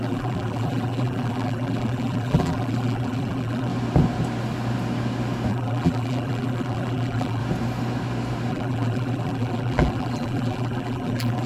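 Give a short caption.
A steady low mechanical hum, like a running fan or motor, with a few faint ticks scattered through.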